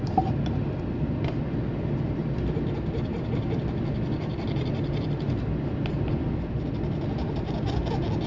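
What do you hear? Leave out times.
Cotton swab scrubbing a circuit board around the bare pads of a removed QFP chip: a dry scratching that comes and goes in short runs over a steady low hum.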